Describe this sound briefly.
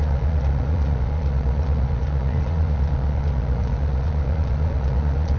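A vehicle engine running steadily, a deep, even drone that holds unchanged throughout.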